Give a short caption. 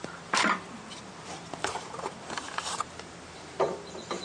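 Light handling noises.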